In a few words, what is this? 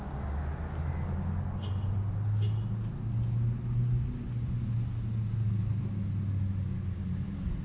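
car traffic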